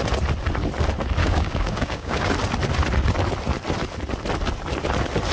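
Strong wind buffeting the microphone in driving rain: a deep, unsteady rumble under a constant hiss, with a dense crackle of small clicks.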